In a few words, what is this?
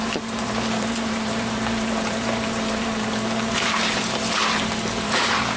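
footsteps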